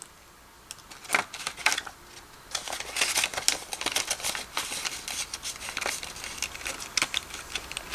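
Paper cash and a budget-binder envelope being handled as a bill is stuffed in: a dense run of small crinkles, crackles and taps that begins about one and a half seconds in.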